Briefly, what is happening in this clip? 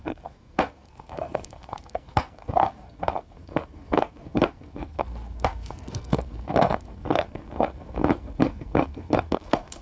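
Close-miked biting and chewing of a bar of eating chalk topped with a brown paste.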